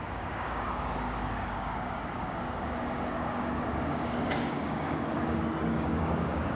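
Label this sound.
traffic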